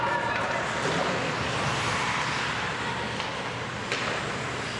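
Ice hockey game noise in an indoor rink: a steady wash of skate blades on ice and spectators' voices, with a couple of sharp clacks of stick or puck near the end.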